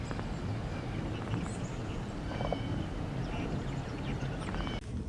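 Scattered short, high chirps and calls of small feeder birds, tufted titmice and chickadees, over a steady low outdoor rumble.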